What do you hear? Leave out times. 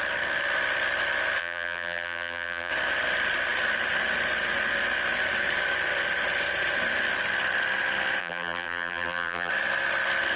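Paramotor engine and propeller running steadily in flight, a loud, even drone.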